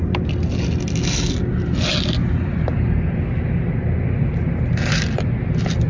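Small handling noises: a few sharp clicks and short scraping rustles, over a steady low hum.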